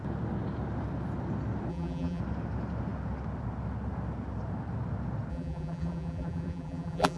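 Golf iron striking a ball off turf: one sharp crack near the end, over steady low outdoor background noise.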